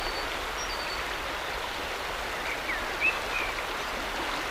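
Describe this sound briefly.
A river flowing steadily past and over a rock shelf at the water's edge, a constant even rush of water. Small birds chirp over it in several short runs of high notes.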